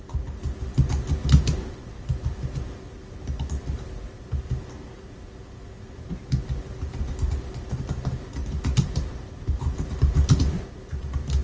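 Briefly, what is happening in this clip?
Computer keyboard typing in several short bursts of keystrokes, with pauses between the bursts.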